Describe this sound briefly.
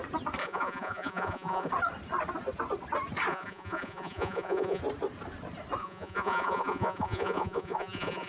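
A flock of country chickens, hens and roosters, clucking throughout, with a few longer drawn-out calls.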